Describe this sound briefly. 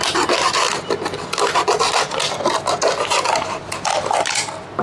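A knife sawing through a thin plastic water bottle, the plastic crackling and crinkling in three spells with short pauses between.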